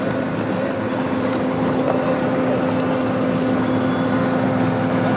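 Pontoon boat's outboard motor running at speed on the lake, a steady drone.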